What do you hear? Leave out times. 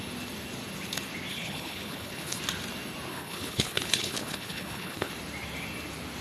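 Wings of a common leopard butterfly fluttering and tapping against window glass.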